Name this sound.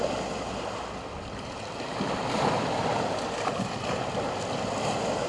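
sea waves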